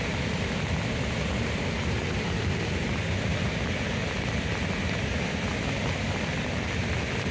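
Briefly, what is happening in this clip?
Steady rushing of floodwater pouring across and over the edge of a road, mixed with falling rain.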